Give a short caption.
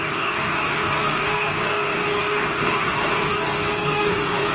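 An engine running steadily at the fire scene: a constant motor drone with a couple of steady hum tones.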